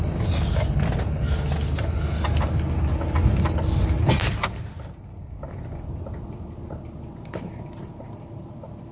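Cabin sound of a Lincoln Town Car rolling slowly, with engine and road noise and a few knocks and clicks. About four and a half seconds in it drops to a much quieter steady hum as the car comes to a stop with the engine idling.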